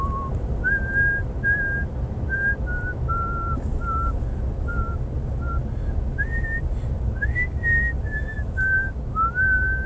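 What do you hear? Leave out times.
A person whistling a tune: a string of held notes with short slides between them, heard inside the car over the low hum of driving.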